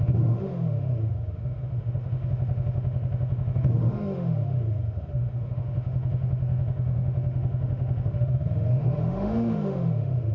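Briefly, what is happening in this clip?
Kawasaki Versys 650 parallel-twin engine idling on the stand with six short throttle blips that rise and fall.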